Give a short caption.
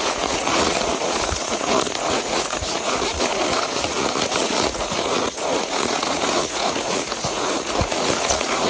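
A horse walking under a rider along a trail: a steady rustling and crackling with a few irregular soft thuds from the hooves.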